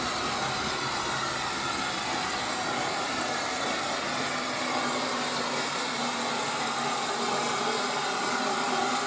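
SECR O1 class steam locomotive hissing steam steadily as it runs slowly up to a coach to couple on.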